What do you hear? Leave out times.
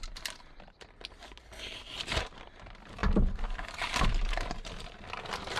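Clear plastic packaging bag crinkling and rustling in irregular bursts as it is handled and slit open with a utility knife.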